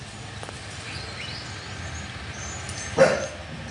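A dog barks once, about three seconds in, over a steady low background noise.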